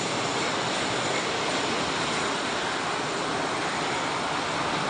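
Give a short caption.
Boeing 737-400's CFM56-3 turbofan engines running at taxi power as the airliner taxis past and away.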